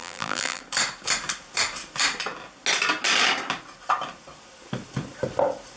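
Kitchen knife cutting a raw carrot inside an enamel bowl: a quick run of sharp knocks as the blade strikes the enamel, then a longer scrape about halfway through. Near the end come a few duller knocks as carrot pieces drop into the plastic blender jar onto the fruit.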